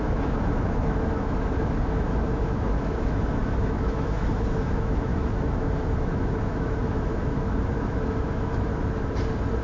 the city, the country & me: december 4, 2013